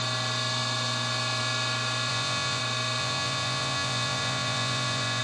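Table saw running with no load, its blade spinning freely: a steady, even hum.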